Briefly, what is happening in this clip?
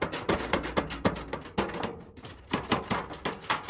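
Irregular runs of rapid clicking and clattering with knocks, from hand tools and the sheet-metal blower housing of a ducted air conditioner being dismantled.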